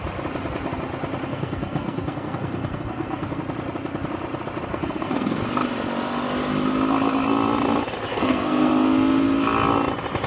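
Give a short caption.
Honda NSR motorcycle's two-stroke engine running along at steady speed.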